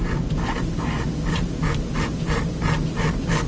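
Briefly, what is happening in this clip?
Foam wedge sponge dabbing paint onto a small canvas.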